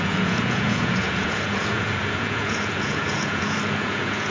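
Steady low hum over a noisy background, with faint, irregular light scraping and tapping of a steel hand tool working over a welded steel hinge.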